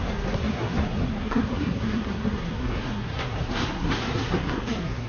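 Steady low background rumble, with a few light clicks of a knife on a plastic cutting board in the second half as fruit is cut.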